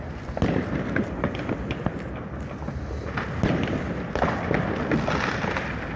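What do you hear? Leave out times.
New Year's Eve fireworks and firecrackers going off all around: a continual run of sharp bangs and pops at irregular intervals, some loud and close, others distant, with a brief hissing burst late on.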